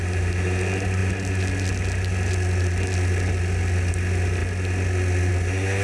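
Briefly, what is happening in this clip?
Racing kart engine running at speed, heard onboard.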